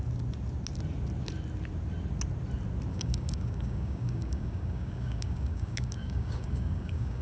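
Cat chewing and crunching a dead rat's foot: irregular sharp cracks and crunches, the loudest about half a second in, over a steady low rumble.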